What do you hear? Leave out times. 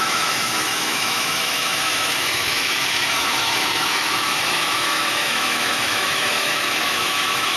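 2000 Marvel-Spartan automatic horizontal bandsaw running, its blade cutting through metal stock clamped in the vise: a steady, even hiss.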